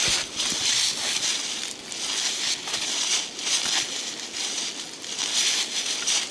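Boots crunching and shuffling through dry leaf litter, twigs and snow in irregular steps, a crackly rustle every second or so.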